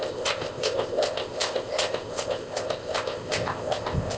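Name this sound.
skipping rope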